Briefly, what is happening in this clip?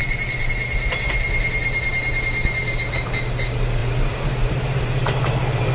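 Crickets trilling steadily at several pitches.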